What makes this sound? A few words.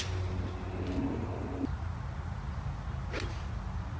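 golf club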